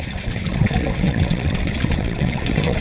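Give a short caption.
Scuba breathing through a regulator underwater.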